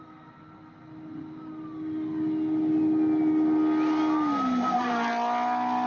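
Off-road race vehicle's engine at high revs, growing louder as it approaches along the dirt road, then passing close by, its engine note dropping in pitch as it goes past.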